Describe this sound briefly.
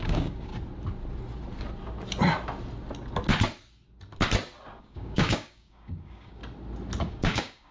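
Nail gun firing nails one at a time into pine shiplap ceiling boards: about ten sharp cracks at uneven intervals, some in quick pairs.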